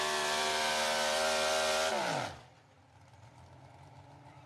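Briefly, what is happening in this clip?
Big-block Chevrolet engine of a pro stock four-wheel-drive pulling truck under full pulling load.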